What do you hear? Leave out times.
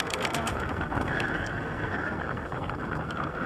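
Steady wind rush and airframe noise on a camera mounted on a human-powered aircraft during its run down the runway.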